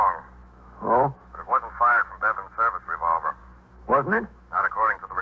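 Dialogue from an old radio drama recording: voices speaking in short phrases, muffled with no treble, over a steady low hum.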